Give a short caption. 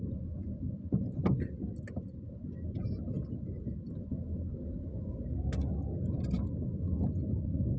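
Car cabin noise while driving on a rough, dusty street: a steady low engine and road rumble, with scattered light clicks and rattles.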